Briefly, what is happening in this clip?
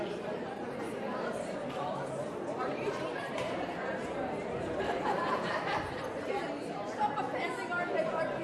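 Many people talking at once in a large room: a steady hubbub of overlapping conversation, with no single voice standing out.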